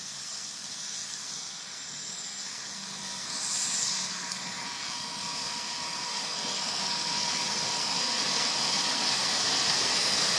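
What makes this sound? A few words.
train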